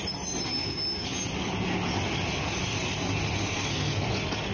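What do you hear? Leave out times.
Heavy truck engine running steadily.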